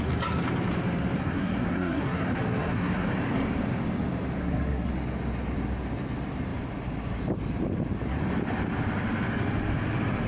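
Pickup truck driving slowly, its engine and tyres making a steady low rumble heard from inside the cab.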